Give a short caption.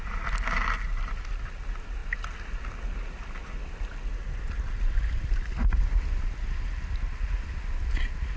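Seawater washing and gurgling among tide-pool rocks over a steady low rumble.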